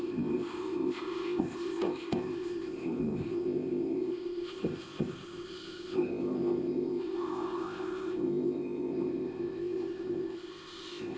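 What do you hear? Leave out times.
Small handheld vacuum running steadily with a whine and suction hiss, sucking trash out of a grain drill's grass seeder box.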